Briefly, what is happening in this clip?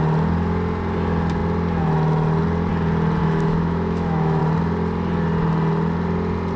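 Old P&H excavator's Detroit Diesel engine running hard under hydraulic load, its pitch dipping and recovering again and again as the boom pushes against a tree.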